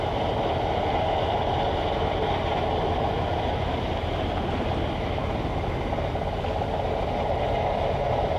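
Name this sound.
machinery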